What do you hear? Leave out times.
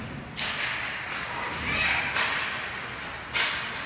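Ice hockey play in an arena.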